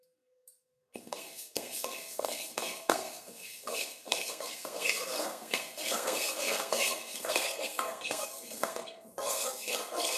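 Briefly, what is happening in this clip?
A spatula scrapes and stirs dry split moong dal around a metal kadai, a fast, continuous run of scrapes with the grains rattling on the bare metal as they dry-roast without oil.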